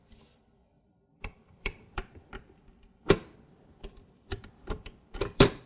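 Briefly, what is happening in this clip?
Stand-mixer parts being fitted by hand: the clear plastic pouring shield and flat beater clicking and knocking against the stainless steel bowl and the attachment. The clicks are irregular.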